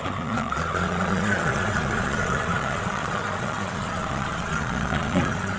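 JCB 3DX backhoe loader's four-cylinder diesel engine running steadily under load as the machine backs up across the mud.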